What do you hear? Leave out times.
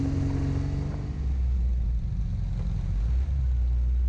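Motorcycle engine running under way with loud wind rush on the camera microphone.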